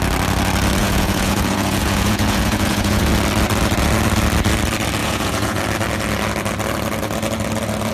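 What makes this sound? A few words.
motorcycle engine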